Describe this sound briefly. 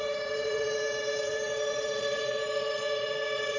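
Federal Signal Model 1 electromechanical warning siren holding a steady tone, blending with other outdoor warning sirens across town.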